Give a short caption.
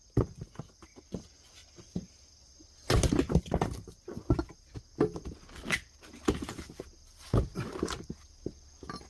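Split firewood pieces clunking against one another as they are handled and dropped onto a pile.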